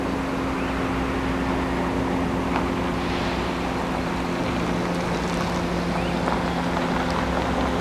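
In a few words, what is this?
train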